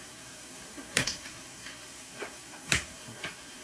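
Light clicks and taps of 3D-printed plastic drone frame parts being handled and fitted together by hand. Two sharper clicks come about a second and a half and two and a half seconds in, among several fainter ones.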